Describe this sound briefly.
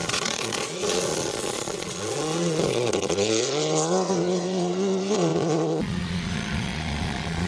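Renault Clio Rally3 Evo rally car driven flat out on gravel: its engine climbs in pitch and drops back again and again through the gear changes. The sound jumps abruptly several times as one pass gives way to the next.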